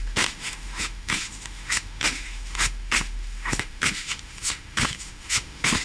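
A tarot deck being shuffled by hand: faint, even card flicks about three times a second.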